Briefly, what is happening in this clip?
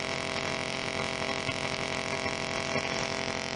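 Half-bridge solid-state Tesla coil throwing sparks: a loud, steady, pitched buzz from the arcs.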